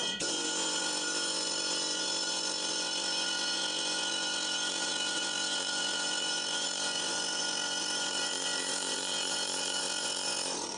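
Short-stroke pneumatic air hammer, its air regulator turned right down, running steadily to drive a sizing ball through a valve guide liner. It falters briefly just after it starts, then runs evenly for about eleven seconds and cuts off suddenly.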